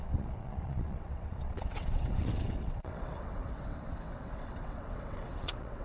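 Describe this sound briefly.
Wind buffeting the microphone on a windy riverbank, a steady low rumble.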